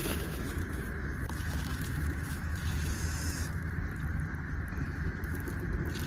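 Bamboo chopsticks stirring and lifting saucy instant noodles in a metal wok: soft, wet, sticky patter with a few faint ticks near the start, over a steady faint background hum.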